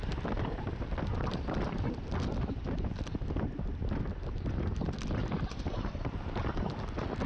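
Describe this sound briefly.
Wind buffeting the microphone of a camera riding on a road bike at speed in a bunch of cyclists, a steady loud rumble with scattered knocks and rattles from the road.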